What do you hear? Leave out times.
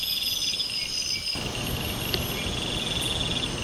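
Night insect chorus of crickets chirping in steady, evenly spaced pulses.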